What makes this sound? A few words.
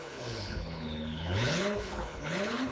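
car engine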